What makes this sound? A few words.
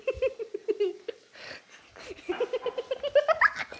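laughter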